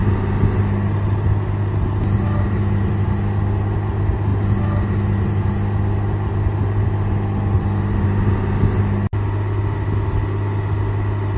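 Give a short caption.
Workboat's engine running steadily while its hydraulic crane works the grab, lifting and lowering a log. A steady low hum.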